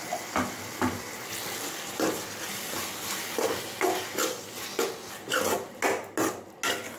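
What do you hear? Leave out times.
Chopped tomatoes and onions sizzling in hot oil in an aluminium kadai while a metal spatula stirs them, scraping and clinking against the pan.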